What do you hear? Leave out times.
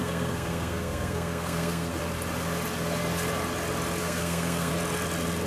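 A boat engine idling steadily: an even, unchanging low hum with no revving.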